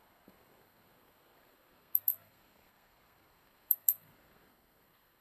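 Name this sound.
clicks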